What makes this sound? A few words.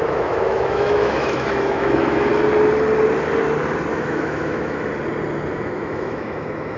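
engine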